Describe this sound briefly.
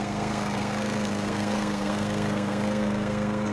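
Petrol lawn mower engine running at a steady pitch with no change in speed.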